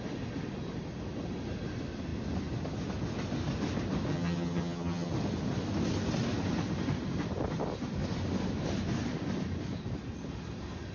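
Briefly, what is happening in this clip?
Freight train cars rolling past close by: a steady rumble of steel wheels on rail with clickety-clack from the wheels crossing rail joints, and sharp clicks scattered through.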